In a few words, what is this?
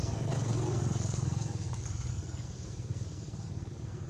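vehicle engine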